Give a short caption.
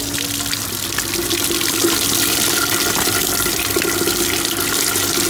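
Water gushing from an outdoor tap spout over a plastic basket of coriander leaves being rinsed by hand, splashing into a concrete basin below.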